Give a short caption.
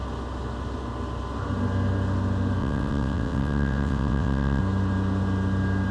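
Tormach 770MX CNC mill running its first pass of a roughing program at a deliberately conservative feed: spindle and axis drives hum steadily while a flood-cooled end mill cuts an aluminum block held out in a MicroARC 4 rotary fourth axis.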